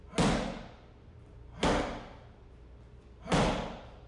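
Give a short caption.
A bare fist punching a handheld Impact Pad striking shield.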